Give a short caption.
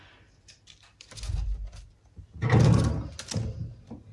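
Irregular knocks, taps and rustling, with a few louder thuds scattered through and no calls or voice.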